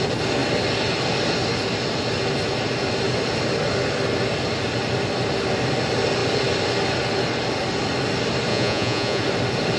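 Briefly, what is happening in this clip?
RS-25 liquid-fuelled rocket engine firing continuously in a static test on a test stand: a steady, unchanging rushing noise across the whole range, with no breaks.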